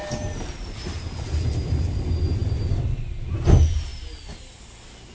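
Door-closing chime of a Shinano Railway SR1 series train ringing its alternating two-note pattern, then the sliding passenger doors closing: a low rumble that builds and ends in a loud thump about three seconds in. A high whine falls slowly in pitch as they close.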